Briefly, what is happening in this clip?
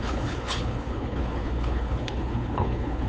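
Pot of macaroni at a rolling boil, bubbling steadily over a low hum, with a few light knocks of a silicone spoon against the stainless steel pot.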